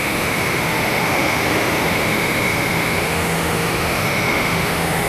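Pressure washer spraying a jet of water to rinse mud off a car's coated paint and glass: a loud, steady hiss with a steady hum beneath it.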